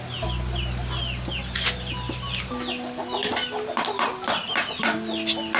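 Chickens peeping and clucking, a quick run of short falling cheeps several times a second. From about four seconds in comes a string of sharp taps and scrabbles: a kitten's claws on a woven bamboo basket.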